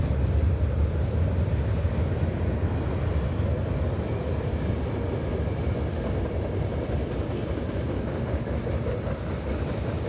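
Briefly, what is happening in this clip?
CN freight train rolling past on the rails, a steady, even rumble.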